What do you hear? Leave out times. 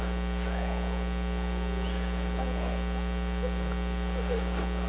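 Steady electrical mains hum with a low buzz, under faint scattered small sounds and a couple of light clicks.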